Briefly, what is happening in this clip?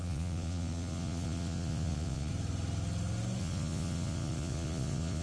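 MerCruiser 350 MPI V8 sterndrive engines idling.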